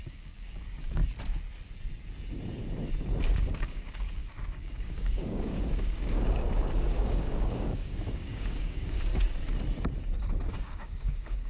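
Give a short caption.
A YT Capra enduro mountain bike running fast down a dirt and rock trail: tyres rolling over dirt and stones while the chain and frame rattle, clattering harder in several rough stretches. Wind buffets the action camera's microphone throughout with a steady low rumble.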